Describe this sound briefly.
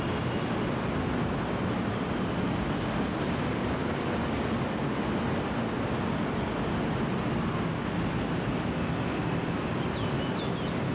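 Steady, even rushing city background noise with no distinct events.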